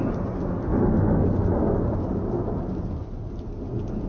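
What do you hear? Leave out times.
Thunder rumbling.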